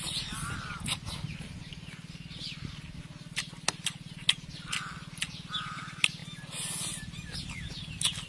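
Close-up sounds of eating fried noodles: a slurp of noodles near the start, then wet chewing with frequent sharp mouth clicks, over a steady low hum.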